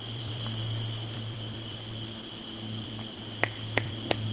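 Footsteps on a woodland trail: a few quick steps, a few tenths of a second apart, begin about three and a half seconds in. Before the steps there is only a steady low hum and a faint steady high tone.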